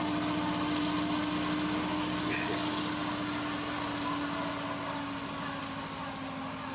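Wheel loader's diesel engine running at a steady pitch as the loader drives off carrying a boulder in its bucket, getting gradually quieter as it moves away.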